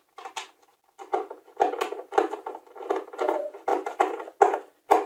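Hand screwdriver turning a small screw into particleboard, a faint short scrape with each twist, about two to three a second. A brief knock at the start as a round disc is set down on the board.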